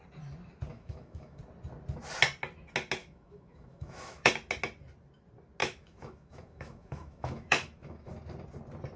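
A small ceramic plate knocking and scraping against a baking pan as it presses down a layer of shredded kunafa dough, with irregular sharp clicks every second or so over a soft rustle.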